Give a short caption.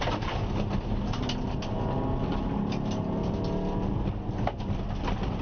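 In-cabin sound of a 2002 Subaru Impreza turbo wagon's turbocharged boxer engine at full rally pace on gravel, revving up again and again through the gears with a drop at each shift. Stones and gravel click and rattle against the car throughout.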